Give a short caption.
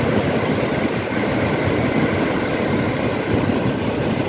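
Sea waves washing onto the shore in a steady rushing noise.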